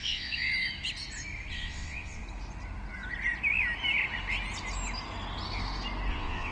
Beselich Niedertiefenbach, early morning bird chorus heard at the open window
(Sony PCM D50
Beselich, Deutschland